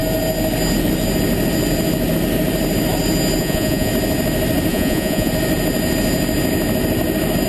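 Helicopter in cruising flight heard from inside the cabin: a loud, steady drone of turbine and rotor, with a faint steady whine over it.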